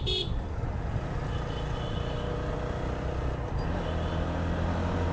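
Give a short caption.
Motorcycle riding along with engine and road noise.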